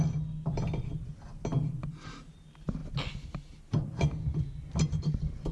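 Irregular metallic clinks and knocks as an S400 turbocharger housing is wiggled against the exhaust manifold studs and flange while being fitted, over a steady low hum.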